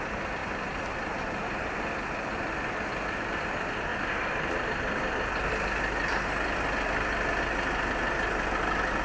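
A vehicle engine running steadily, growing a little louder about halfway through.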